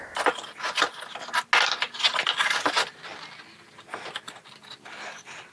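Plywood pieces being handled and fitted together on a workbench: a scatter of small knocks, taps and scrapes, the loudest knock about one and a half seconds in, then mostly quiet with a few faint ticks.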